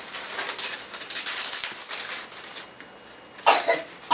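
Wrapping paper rustling and tearing as a present is unwrapped by hand, busiest about one and a half seconds in. Near the end there is a short voiced exclamation.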